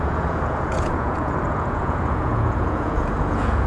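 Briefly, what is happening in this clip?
Motor vehicle engine running.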